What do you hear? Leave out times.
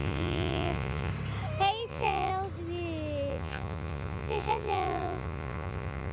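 Engine of the tractor pulling a hayride wagon, running as a steady low drone.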